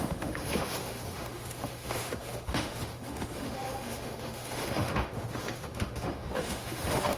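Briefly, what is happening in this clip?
Tissue paper crinkling and rustling as it is handled and stuffed into paper gift bags, on and off with brief pauses.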